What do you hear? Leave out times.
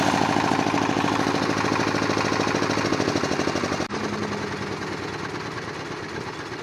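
Agricultural machinery running with a fast mechanical clatter.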